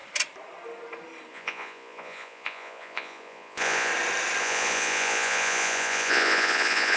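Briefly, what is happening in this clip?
A few sharp clicks and taps of hand tools on a metal plate.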